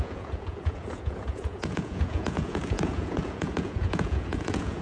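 Fireworks display: aerial shells and rising comets going off in a rapid, uneven string of sharp bangs, several a second, over a continuous low rumble.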